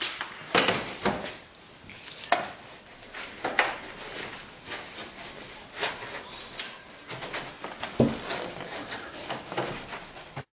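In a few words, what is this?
scrub brush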